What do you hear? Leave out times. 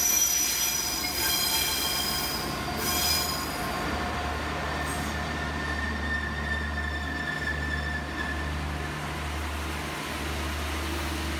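Enterprise passenger train with a General Motors 201-class diesel locomotive moving through the station: a steady low diesel drone.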